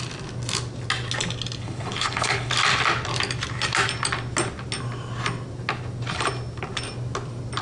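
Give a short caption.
Old saw chain being lifted off a Craftsman chainsaw's bar and sprocket.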